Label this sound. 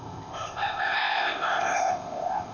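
rooster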